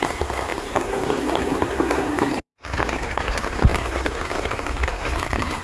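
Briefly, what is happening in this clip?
Steady rain falling, an even hiss with many fine drop ticks.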